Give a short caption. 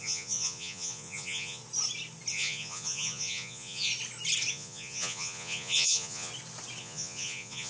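Parakeets chirping and squawking in many short, high calls.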